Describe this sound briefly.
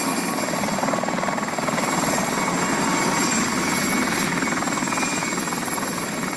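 Mosquito single-seat ultralight helicopter running and hovering low, a steady dense rotor and engine noise.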